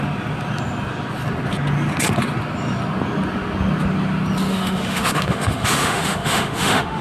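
Steady low hum of an engine running, with one sharp click about two seconds in and a few fainter ticks near the end.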